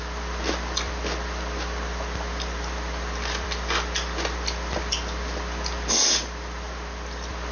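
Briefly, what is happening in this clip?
A person eating: she chews crunchy kohlrabi kkakdugi, with faint scattered clicks of chopsticks and chewing, over a steady low electrical hum.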